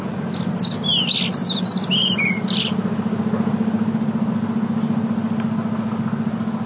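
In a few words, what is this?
bird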